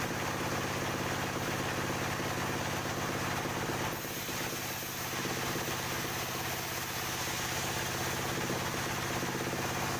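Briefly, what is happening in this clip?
Sawmill band saw running steadily while sawing a badly crooked log into slabs.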